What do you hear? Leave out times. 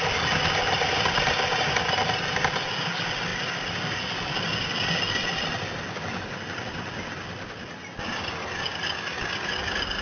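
Model train rolling past close by on garden railway track, its wheels rattling steadily over the rails.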